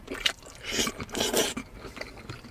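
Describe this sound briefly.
Close-miked eating sounds: wet chewing and lip smacking, with several loud slurps of noodles.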